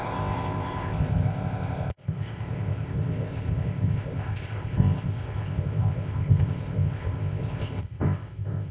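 Train sounds in three cut-together shots. First a steady hum with several held tones, cut off sharply about two seconds in. Then a train running with a continuous low rumble, and from about eight seconds in, quieter irregular knocks and clacks.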